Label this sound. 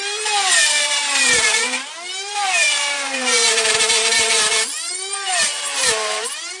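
trim router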